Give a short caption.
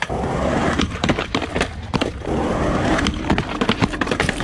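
Skateboard wheels rolling on concrete over several runs, swelling and fading, cut by many sharp clacks as the board is popped and lands. There are also scrapes of the trucks grinding along a concrete ledge during frontside smith grind attempts.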